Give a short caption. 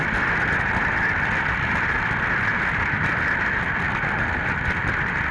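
Toy electric train's small motor and wheels running steadily on plastic track, heard up close from a camera riding on the train: an even whirring with a rough rattle underneath.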